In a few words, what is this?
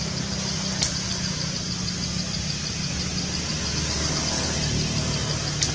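vehicle engine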